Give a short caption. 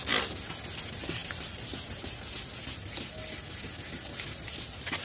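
Sandpaper scratching steadily over a plastic headlight lens, sanding off old clear coat and surface oxidation.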